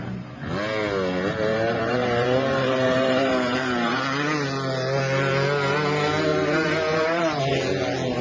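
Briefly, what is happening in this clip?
Dirt-bike engines revving up and easing off again and again as the bikes ride the track.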